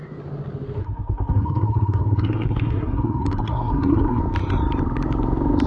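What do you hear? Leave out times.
Royal Enfield Himalayan's single-cylinder engine pulling away.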